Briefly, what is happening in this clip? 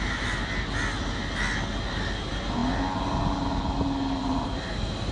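Rubber-tyred Mumbai Monorail train running past on the elevated guideway overhead: a steady rumble.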